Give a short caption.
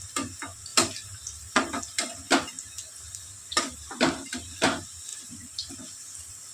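Kitchen utensils clinking and knocking irregularly.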